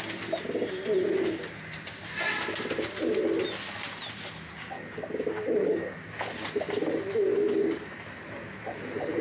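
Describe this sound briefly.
Domestic pigeons cooing, low calls following one another almost without pause from several birds.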